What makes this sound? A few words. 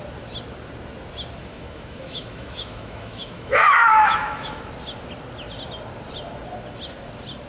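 animal call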